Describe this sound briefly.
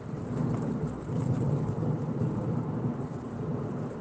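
Road and engine noise of a car moving at road speed.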